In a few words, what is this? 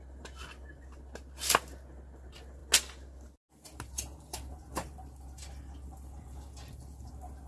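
water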